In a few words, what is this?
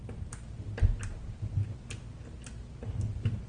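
slime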